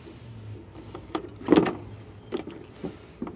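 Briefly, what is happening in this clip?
Wire cutters snipping wires off a CRT television's circuit board: sharp snips and clicks at irregular intervals, with the rustle of the cut wires being handled between them.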